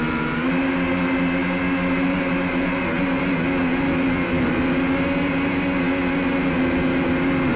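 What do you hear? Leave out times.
A drone's electric motors and propellers whining steadily as it flies, recorded on the drone itself.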